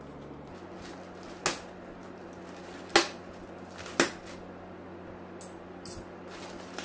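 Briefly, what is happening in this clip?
Plastic courier mailer bag being handled and pulled open on a hard floor.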